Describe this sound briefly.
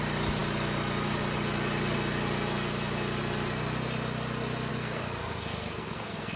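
Petrol engine of a Pascal Metal portable band sawmill running steadily under load as the band blade cuts lengthwise through a log.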